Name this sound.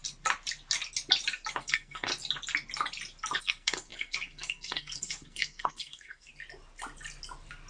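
liquid pouring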